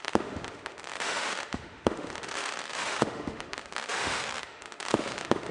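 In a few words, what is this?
firework battery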